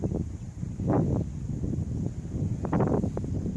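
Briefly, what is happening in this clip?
Wind buffeting a phone's microphone outdoors.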